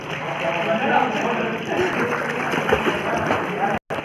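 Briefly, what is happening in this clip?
Water splashing from a child swimming front crawl in a pool, with people's voices and calls heard throughout.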